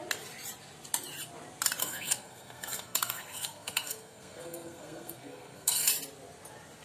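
Metal spoon clinking against bowls in a string of short, uneven taps as grated boiled potato is tipped out of a steel bowl into beaten egg mixture, with a longer scrape about five and a half seconds in.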